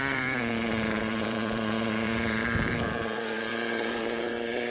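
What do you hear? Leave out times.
Losi 8IGHT 1/8-scale nitro buggy's two-stroke glow engine idling steadily.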